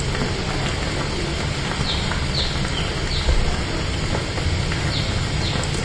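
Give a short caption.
Gas burner running under an aluminium moka pot whose coffee has already risen into the top chamber: a steady low rumble, with faint short high chirps now and then.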